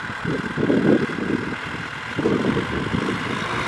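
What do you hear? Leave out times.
Kubota M6040 tractor's four-cylinder diesel engine running under load as it pulls a loaded trailer through mud.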